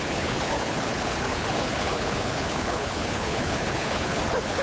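Niagara Falls' falling water making a steady, even rushing noise with no change in level.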